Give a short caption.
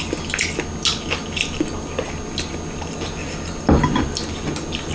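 Close-up eating sounds of nurungji, a soupy scorched-rice porridge, with side dishes: wet chewing and slurping, with frequent small clicks of chopsticks and spoons against bowls.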